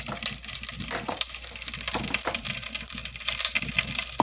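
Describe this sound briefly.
Hot oil sizzling and crackling in an aluminium pot as a seasoning lump is stirred with a wooden spoon.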